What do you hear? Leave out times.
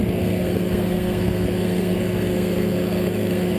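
Engine and propeller of a powered hang glider trike running steadily in flight, a loud even drone with a strong steady hum.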